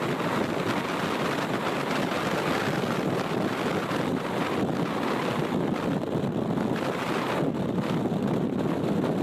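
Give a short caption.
Wind rushing over the microphone from a moving car, mixed with its tyre and road noise: a loud, steady rush with no breaks.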